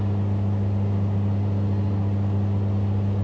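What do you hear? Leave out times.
A steady low hum with a faint hiss, unchanging throughout, with no other sound.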